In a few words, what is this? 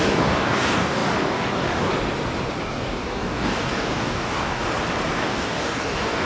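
surf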